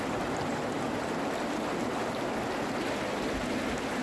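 Shallow creek running over rocks and stones: a steady, even rush of water.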